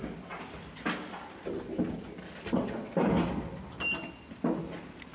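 Passenger elevator: a string of irregular clunks and knocks, roughly one or two a second, with a short high beep about three and a half seconds in.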